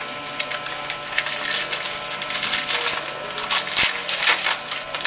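Light rustling and crinkling of baseball cards and a pack wrapper being handled, with one sharp knock about four seconds in.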